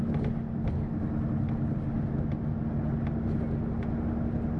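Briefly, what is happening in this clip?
Diesel engine of a Hino LKG-KV234N3 city bus running steadily, heard from inside the bus, with a constant low hum and a few faint clicks.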